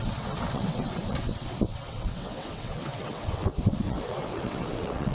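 Wind buffeting a phone's microphone in uneven gusts of low rumble, over the steady rush of ocean surf breaking on a beach.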